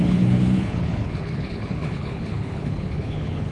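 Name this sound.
engine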